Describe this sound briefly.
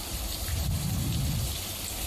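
Water trickling and dripping as rainwater runs off the slope onto the road, a faint steady sound with scattered small drips.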